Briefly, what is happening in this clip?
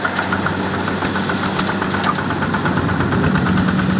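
Single-cylinder diesel engine of a two-wheel walking tractor (power tiller) running steadily, its note changing abruptly several times.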